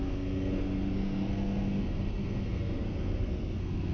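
BMW M2 CS's twin-turbo inline-six running hard on track, a steady drone heard from inside the cabin along with tyre and wind noise.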